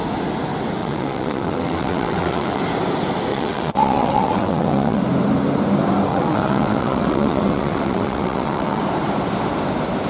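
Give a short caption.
Intercity bus diesel engines running steadily amid traffic noise.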